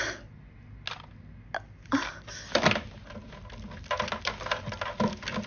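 Irregular clicks, light knocks and rustling of small objects being handled on a table, some of it plastic-sounding.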